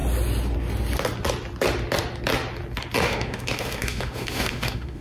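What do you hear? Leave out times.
Crinkling of a paper wrapping sleeve and a plastic bag as they are handled and pulled off a potted plant.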